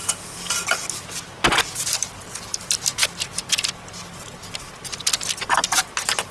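Kitchen utensils working a sticky almond topping on baking trays: a steel pot, a wooden spatula and a metal spoon giving irregular clicks, taps and scrapes, with one sharper knock about one and a half seconds in.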